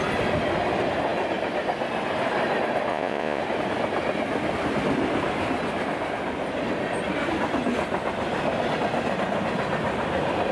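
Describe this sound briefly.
Freight cars of a long train rolling past close by: a steady rumble and rattle of steel wheels on rail.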